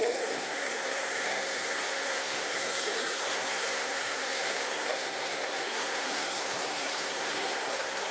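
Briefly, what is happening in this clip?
O scale model freight train running on three-rail track behind a steam-type locomotive.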